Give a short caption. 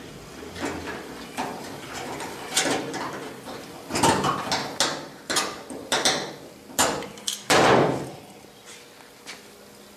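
Pliers working a metal ram's-head hood ornament loose from a truck hood: a run of irregular metal clicks, clinks and scrapes.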